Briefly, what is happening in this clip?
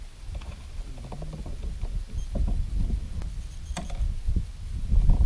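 Water sloshing around a kayak under a low, steady rumble, with a few sharp knocks and splashes as a hooked largemouth bass is fought beside the kayak and lifted aboard.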